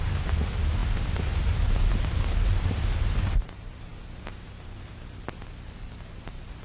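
Surface hiss and crackle of an old optical film soundtrack with no narration, ending in a sharp pop about three and a half seconds in, after which the hiss drops to a lower level with scattered faint clicks.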